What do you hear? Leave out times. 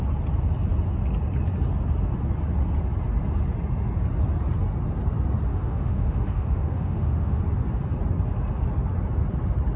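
Steady low rumble of outdoor harbour ambience, even throughout with no distinct events.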